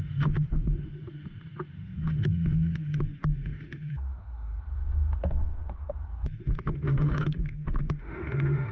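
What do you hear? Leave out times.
Muffled water noise picked up by an underwater camera, a low rumbling wash with scattered sharp clicks and knocks.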